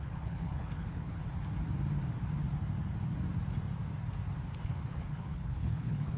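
Jaguar hearse and the cortege cars behind it creeping along at walking pace, a steady low engine and tyre rumble mixed with wind buffeting the microphone.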